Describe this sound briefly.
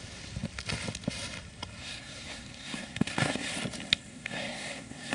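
A small spade chopping into grassy soil to dig out a comfrey plant's roots: irregular crunching cuts with rustling of grass and leaves in between.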